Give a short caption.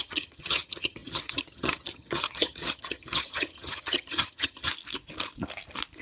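Close-miked chewing and crunching of spicy stir-fried cuttlefish and a steamed cabbage-leaf wrap: rapid wet crunches and mouth clicks. Brief pauses come between mouthfuls.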